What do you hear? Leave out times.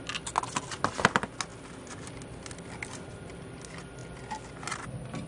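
Small plastic clicks and taps from PVC plumbing fittings being handled and pushed together.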